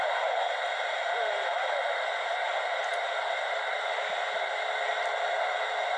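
Steady static hiss from a Fisher-Price toy walkie-talkie's small speaker, its receiver switched on and listening with no clear transmission coming through.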